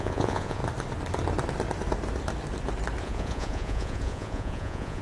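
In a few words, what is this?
ambient noise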